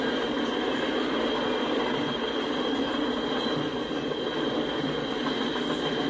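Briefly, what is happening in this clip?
Freight cars (boxcars, tank cars and covered hoppers) rolling steadily past, steel wheels running on the rails, with a steady high-pitched wheel squeal.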